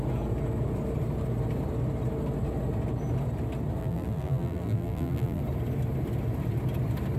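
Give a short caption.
Military vehicle engine running steadily as it drives across rough grassland.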